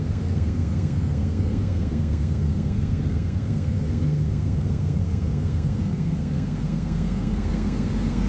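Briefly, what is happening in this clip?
Ferry's diesel engines running steadily under way: a loud low rumble with the churning of the propeller wash behind the stern.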